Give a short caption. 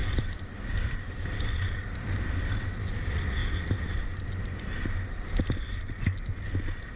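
Skis scraping down a hard, icy piste with a steady wind rumble on a helmet-mounted camera.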